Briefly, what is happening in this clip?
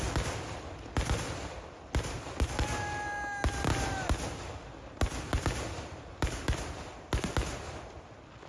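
Fireworks display.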